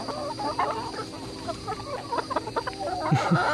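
A flock of hens clucking as they compete over tomato worms thrown in as treats, with short calls scattered throughout. The calls grow louder and busier near the end.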